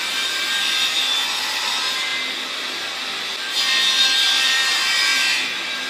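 Table saw running and cutting a thin white panel on a crosscut sled, a steady motor hum under a hissing saw noise that grows louder twice. The sound cuts off abruptly near the end.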